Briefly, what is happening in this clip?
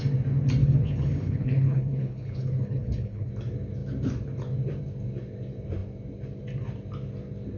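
Eating by hand: water-soaked rice (panta bhat) squished and mixed with the fingers on a steel plate, with chewing and scattered small clicks.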